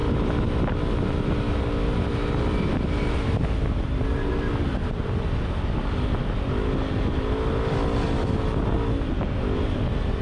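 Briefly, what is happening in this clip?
Yamaha NMAX single-cylinder scooter engine through a GP2 Villain aftermarket muffler, running on the road with its pitch rising and falling as the throttle opens and closes, under heavy wind noise on the microphone. The owner says this muffler has turned tinny ('tunog lata') and rattles, blaming its riveted internals.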